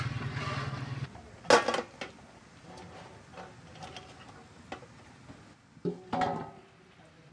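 Aluminium bowls and basins clanking as they are handled and set down: a loud metallic clatter about a second in, another cluster of knocks around seven seconds, and lighter knocks between.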